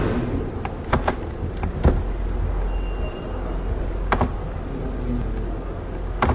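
Scattered sharp clicks of a computer keyboard and mouse as spreadsheet cells are edited, about seven irregular clicks over a steady low background rumble.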